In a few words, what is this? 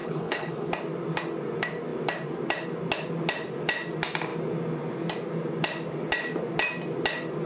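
hammer on anvil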